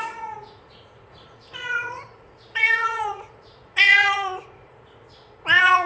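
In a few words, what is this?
cat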